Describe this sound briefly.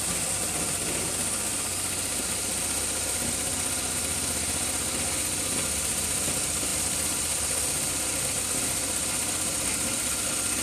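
Miniature class 31 locomotive's engine running steadily.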